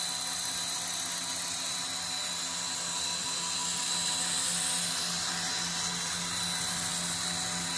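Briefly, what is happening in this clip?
Food extruder running steadily: its belt-driven electric motor and screw give a constant hum with a high whine over a mechanical rush.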